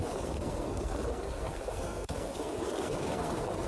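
Choppy sea water sloshing and splashing in strong wind, with wind rumbling on the microphone.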